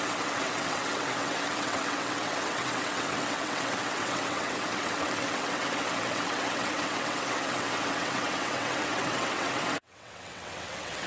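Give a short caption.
Radial aircraft engine on a trailer test rig, running steadily with its propeller turning.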